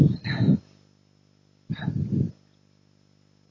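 Two short, indistinct vocal sounds about two seconds apart, over a faint steady low hum.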